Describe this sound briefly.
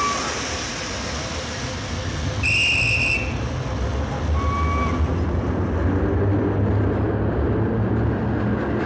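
Paris Métro train running, a steady rumble of wheels and motors.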